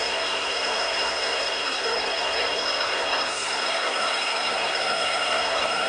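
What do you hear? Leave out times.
WDP4D diesel locomotive idling at a standstill: a steady, loud engine and machinery drone with a high-pitched whine held on top.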